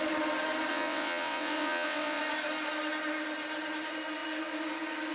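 Amtrak GE P42DC diesel locomotive passing close by, its engine and fans running with a steady drone and whine, then the passenger cars rolling past on the rails.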